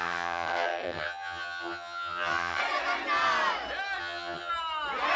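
Crowd of men shouting together in loud, repeated group cheers, rising and falling in pitch, about every two to three seconds.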